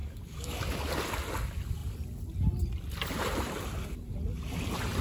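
Wind buffeting the microphone over the gentle wash of shallow sea water at the shore, rising and falling in uneven surges.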